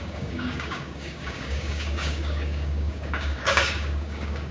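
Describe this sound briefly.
Scissors snipping through a thin plastic PET bottle, with the plastic crackling and crinkling in short bursts.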